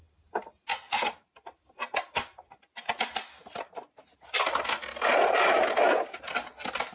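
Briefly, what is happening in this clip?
A plastic toy ambulance being handled: sharp clicks and knocks of its plastic parts as the roof panel and rear doors are worked.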